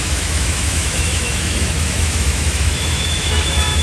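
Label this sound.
train horn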